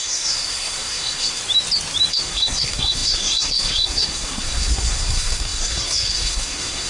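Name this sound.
birdsong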